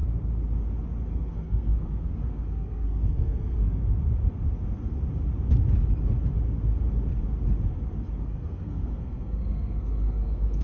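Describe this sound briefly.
Car driving at steady road speed, heard from inside the cabin: a low, even rumble of tyre and engine noise.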